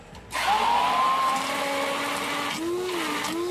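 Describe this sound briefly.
Electric hand (immersion) blender running in a steel pot of creamy lassi mixture.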